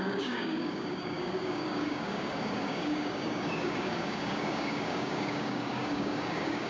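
MTR East Rail Line electric train running alongside the platform as it slows to a stop, a steady noise of wheels and running gear with a faint squeal.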